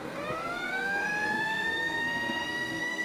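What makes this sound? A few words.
siren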